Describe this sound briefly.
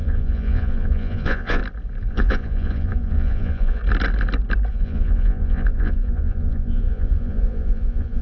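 Heavy wind rumble buffeting the microphone.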